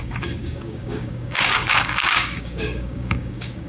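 Plastic 3x3 speed cube being turned fast: a quick run of loud clicking layer turns lasting about a second, midway through, with fainter turning clicks before and a single click after.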